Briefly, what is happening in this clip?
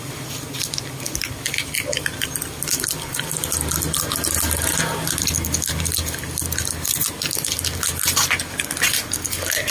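Clothes hangers clicking and scraping on a metal clothes rail as hanging garments are pushed along and flipped through: many sharp, irregular clicks.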